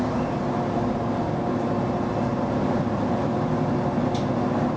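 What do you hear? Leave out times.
Interior running noise of a Mercedes-Benz Citaro G articulated bus under way: its OM 457 hLA diesel and Voith automatic transmission hum steadily with several held tones.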